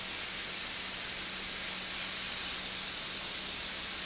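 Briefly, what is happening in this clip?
Airbrush spraying paint.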